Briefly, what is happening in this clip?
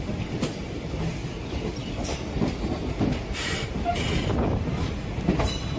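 Moving express train's ICF coach running on the track.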